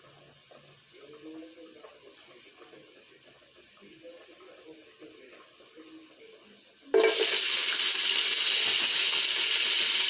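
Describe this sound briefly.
Boiled beef chunks hitting a little hot oil in an aluminium stockpot.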